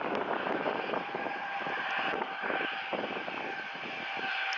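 Boeing 737-700 airliner's CFM56-7 turbofan engines running at a distance as it rolls on the runway: a steady jet rush with a faint whine, growing a little louder near the end. Gusty wind crackles on the microphone in the first half.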